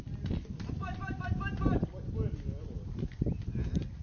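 A raised voice calling out twice over a continuous low rumble and scattered short knocks.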